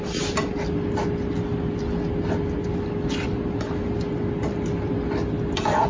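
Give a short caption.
Wooden spoon stirring ground beef, green peppers and onions in a nonstick skillet.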